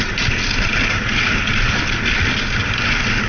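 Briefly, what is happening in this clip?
A snow windsurfing board (windski) hissing and scraping over crusty snow while under sail, with wind buffeting the microphone and a few bumps over the snow surface.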